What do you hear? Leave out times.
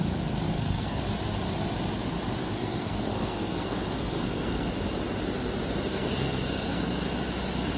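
Diesel engines of loaded light dump trucks running as they drive past one after another.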